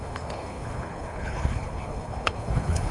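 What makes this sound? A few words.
golf club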